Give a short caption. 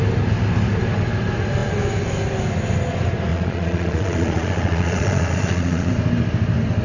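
Volvo B215RH hybrid bus heard from inside the cabin while moving: a steady low drivetrain rumble with road noise.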